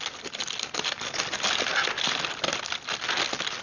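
Chocolate advent calendar being opened by hand: cardboard doors tearing and the foil inside crinkling, an irregular run of small crackles and clicks.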